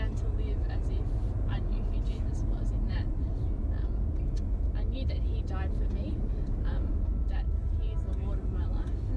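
Steady low rumble of road and engine noise inside a moving car's cabin, with a woman's voice over it.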